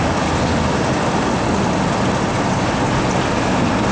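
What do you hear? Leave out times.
Steady outdoor town background of distant traffic.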